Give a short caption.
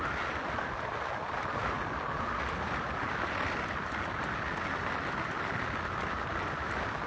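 Steady wind rush over the microphone of a moving hire motorcycle, mixed with the bike's engine running at an even cruising pace.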